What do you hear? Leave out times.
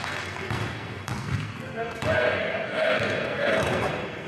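Indoor basketball game in a gymnasium: a basketball bouncing on the hardwood court amid indistinct voices of players and spectators.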